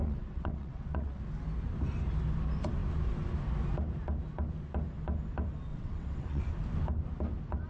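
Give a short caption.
Cleaver chopping meat on a wooden chopping block, in quick runs of several sharp strokes with short pauses between, over a steady low rumble of street noise.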